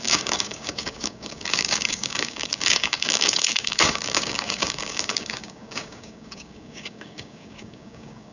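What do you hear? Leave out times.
Yu-Gi-Oh! foil booster pack wrapper being torn open and crinkled by hand, crackling steadily.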